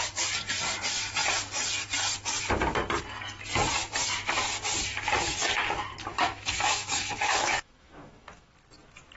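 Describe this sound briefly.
Stiff plastic scrubbing brush scrubbing a metal heater part wet with soapy water.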